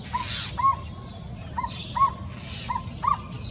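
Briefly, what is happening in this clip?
Asian barred owlet calling.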